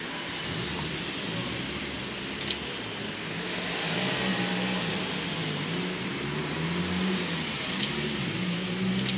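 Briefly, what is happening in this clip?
Seibu 40000-series electric train pulling into the station.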